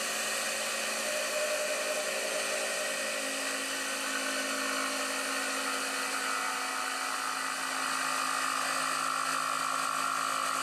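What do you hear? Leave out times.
Corded DeWalt jigsaw fitted with a laminate blade, cutting through a laminate countertop's particleboard core.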